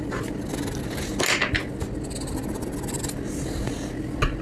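Wooden colored pencils tapping and clicking on a hard tabletop: one sharp tap about one and a half seconds in, a couple of lighter ones just after, and a quick run of small clicks near the end, over faint room noise.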